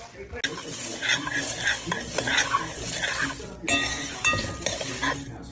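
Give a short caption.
Kitchen food-prep sounds.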